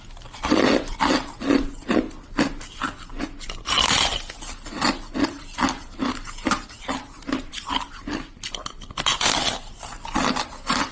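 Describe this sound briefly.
Hard ice being bitten and chewed close to the microphone: repeated loud, sharp crunches and cracks with grinding chewing in between.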